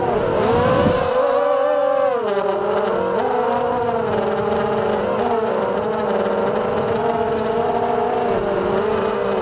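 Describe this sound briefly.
A 250-size FPV racing quadcopter's four brushless motors (DYS BE1806 2300KV on HQ 5040 props) whining, the pitch rising and falling with the throttle.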